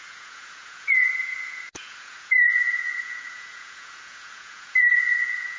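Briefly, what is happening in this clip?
Birdlike noctule (Nyctalus aviator) bat calls: four whistle-like tones, each opening with a quick drop in pitch.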